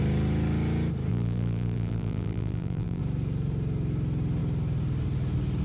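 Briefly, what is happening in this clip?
1969 Camaro's 307 small-block Chevy V8 under throttle, heard from inside the cabin.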